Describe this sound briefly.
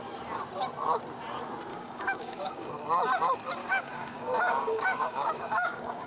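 Canada geese calling.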